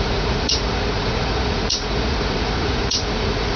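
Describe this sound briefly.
Gallagher M400 electric fence energizer pulsing a spark across needle-nose pliers held to its fence and earth terminals.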